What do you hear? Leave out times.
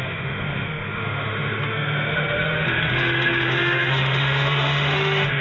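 Late model stock car's V8 engine running hard at racing speed, heard from inside the cockpit.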